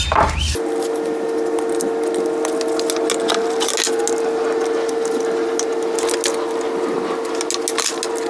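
Razor knife cutting into a black plastic trim panel to open the speed-tie cut-out: sharp clicks and scrapes of blade on plastic around three and a half seconds in and a cluster near the end, over a steady faint hum.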